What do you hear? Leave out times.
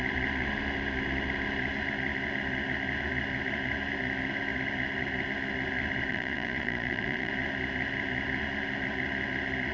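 Formula 3 single-seater's engine idling steadily at about 2,000 rpm while the car stands still, heard through the car's onboard camera with a constant hiss.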